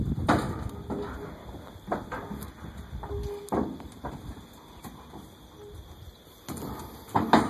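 Horses' hooves clunking on the floor of a stock trailer as the horses step up into it one after another: a string of separate knocks, the loudest pair near the end.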